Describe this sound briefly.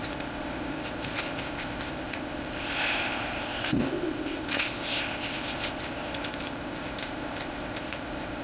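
Sparse clicks, scrapes and rubbing from a small hand tool and fingers working on a guitar pedal's exposed circuit board and metal case.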